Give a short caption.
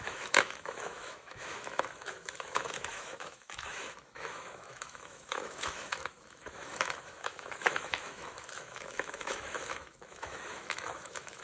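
Dry crumbled bar soap crunching and crackling as hands squeeze and rake through a pile of chips and powder.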